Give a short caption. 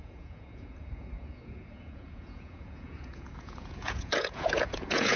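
Stones rattling and crunching as toy cars are handled on a bed of rocks: a few sharp clicks.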